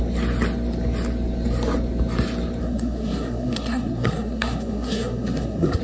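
A spatula scraping thick carrot cake batter out of a bowl into a glass baking dish: faint soft scrapes with a few light clicks, over a steady low hum.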